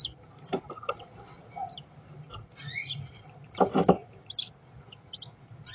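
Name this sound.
cockatiel chick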